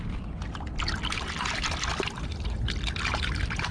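Shallow seawater trickling and splashing in irregular spurts, with a few small clicks.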